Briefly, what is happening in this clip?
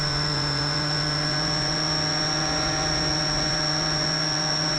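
Motor and propeller of a canard model aeroplane in flight, heard from a camera on board.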